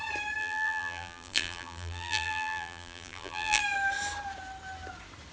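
House cat meowing three times, the last call the longest at about a second and a half; the owner puts the meowing down to the smell of the chicken. Two sharp clicks, one about one and a half seconds in and one about three and a half seconds in.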